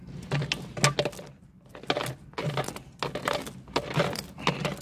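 Motorcycle roller chain (off a Honda CB 125 E) being fed link by link into a thin plastic PET bottle: irregular metallic clinks and rattles of the links against each other and the bottle, with crinkling of the plastic, pausing briefly about one and a half seconds in.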